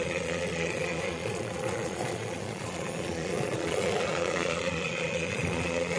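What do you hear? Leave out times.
Battery-powered Thomas the Tank Engine toy train running steadily around its plastic track: a small electric motor whirring, with the light rattle of the plastic train on the track.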